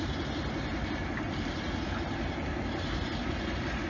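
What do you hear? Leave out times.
NOHAB diesel locomotive's EMD 567 two-stroke V16 engine throttling up as it pulls away with a freight train.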